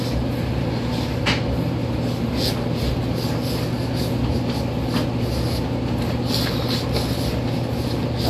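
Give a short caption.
Room tone: a steady low hum.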